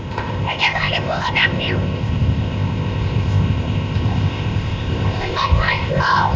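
Children's voices calling and chattering at a distance, too faint to make out words, in two short spells over a low steady hum.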